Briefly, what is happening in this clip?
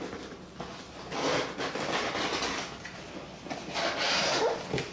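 A cardboard shipping box being opened by hand.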